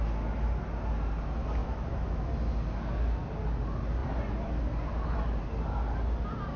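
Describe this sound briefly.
City street ambience: a steady low rumble of traffic, with people's voices in the background.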